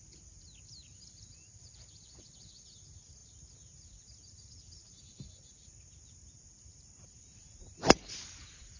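Driver clubhead striking a teed golf ball once: a single sharp crack about seven and a half seconds in, followed by a brief fainter whoosh.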